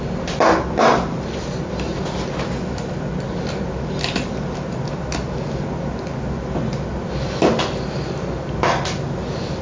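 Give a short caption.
Steel dental extraction instruments clicking and clinking against teeth and metal during a cat's tooth extraction. There are scattered sharp clicks.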